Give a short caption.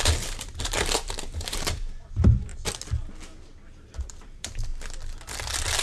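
Foil trading-card pack wrappers being torn open and crinkled, in several bursts of tearing and rustling, with a few knocks in between.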